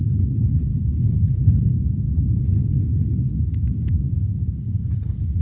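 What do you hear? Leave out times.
A steady low rumbling drone.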